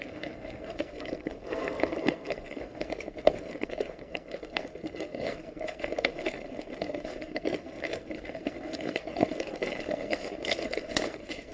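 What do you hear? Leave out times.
A mountain bike rolling at speed: a steady rumble of tyres and air.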